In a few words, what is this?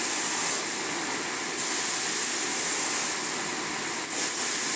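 carpet extractor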